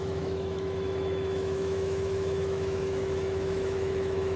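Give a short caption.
Bagless upright vacuum cleaner running steadily, its motor giving a constant whine as its hose tool sucks up cornflakes from carpet.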